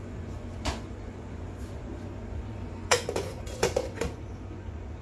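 Aluminium pressure-cooker lid being fitted and locked: a light knock about half a second in, then a quick run of about five metal clanks and clicks around two and a half to three and a half seconds in as the lid handle is swung shut.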